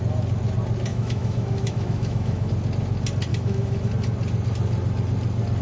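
Fishing boat's engine running steadily, with a scatter of short clicks and taps over it in the middle.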